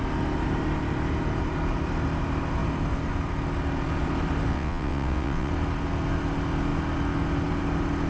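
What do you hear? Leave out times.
Royal Enfield Classic 350's single-cylinder engine held at full throttle near its top speed of about 110 km/h, its note steady under a loud rush of wind and road noise.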